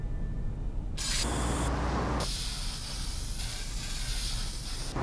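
Aerosol spray paint can spraying onto a wall: short hisses about a second in, then one long spray of about three seconds that stops near the end.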